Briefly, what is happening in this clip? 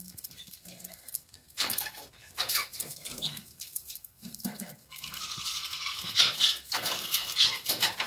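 Budgies cracking millet seeds off a hand-held millet spray: scattered small sharp clicks and crunches of husking seed.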